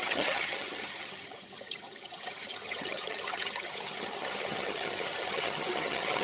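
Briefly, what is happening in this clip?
Sea surf.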